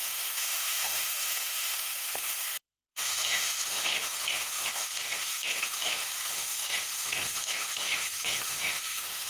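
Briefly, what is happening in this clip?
Garlic cloves and curry leaves sizzling in hot oil in a clay pot, over popped mustard and fenugreek seeds.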